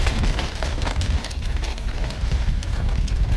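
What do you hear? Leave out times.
Enduro mountain bike riding fast down a dirt trail, heard from a pole-mounted action camera: wind buffeting the microphone under a dense clatter and rattle of tyres and bike over the rough ground.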